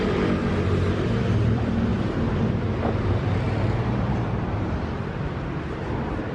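Street traffic: a motor vehicle's engine running close by, loudest about one and a half seconds in and slowly fading.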